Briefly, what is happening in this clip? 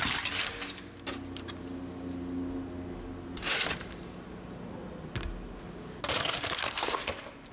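Crinkling, rustling handling sounds in repeated short bursts.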